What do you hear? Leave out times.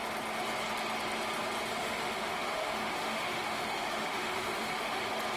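A machine starts abruptly and runs steadily at one speed, with a constant hum under a dense mechanical rattle.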